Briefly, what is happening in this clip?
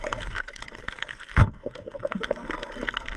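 Underwater sound picked up with the microphone below the surface: rushing water and a dense, steady crackle of fine clicks.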